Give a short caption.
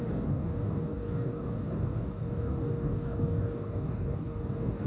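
Steady cabin noise of an Airbus A320-214 heard from a window seat over the wing: the deep, even rumble of its CFM56 turbofan engines and rushing airflow during the descent on approach.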